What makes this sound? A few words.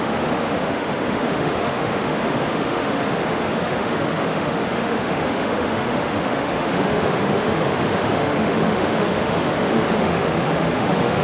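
waterfall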